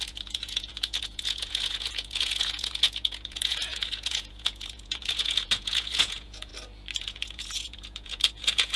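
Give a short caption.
Plastic model kit parts and a small bag of screws being handled: a dense, irregular run of small clicks and light rattles with some crinkling of plastic packaging.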